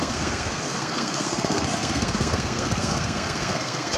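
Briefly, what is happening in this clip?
Hyundai Robex 220 crawler excavator travelling on its tracks: diesel engine running under the steady clatter of the steel track links.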